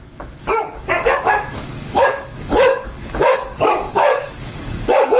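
Dog barking repeatedly, a run of about ten sharp barks roughly every half to three quarters of a second, the loudest about three seconds in.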